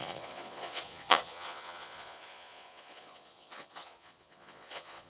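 Skateboard wheels rolling over stone paving slabs, with one loud sharp clack of the board about a second in. Quieter rolling and a few light clicks follow.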